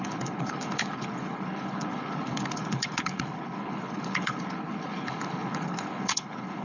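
Computer keyboard being typed on: quick runs of key clicks with a few louder keystrokes standing out, stopping about six seconds in.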